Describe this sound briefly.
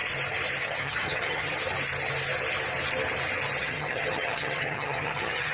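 Tap water running in a steady stream into a bathtub and flowing down the drain.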